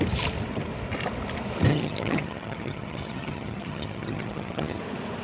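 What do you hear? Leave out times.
Wind on the microphone and water washing against the side of a small boat, with scattered sharp knocks and splashes as a hooked fish thrashes at the surface beside the hull.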